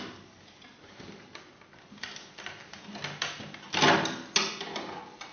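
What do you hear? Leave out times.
Hand pliers turning a metal bolt in a wooden chair frame: irregular runs of metallic clicks and clinks as the jaws grip, turn and are re-set, with short pauses between.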